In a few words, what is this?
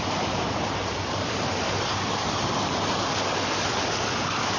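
ocean waves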